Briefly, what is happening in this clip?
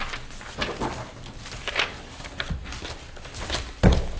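Paper folders and sheets being handled, leafed through and set down on a table, giving irregular knocks and thunks with rustling between them.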